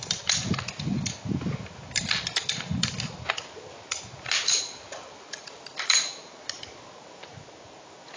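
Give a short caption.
A collapsible camp chair being unpacked and put together.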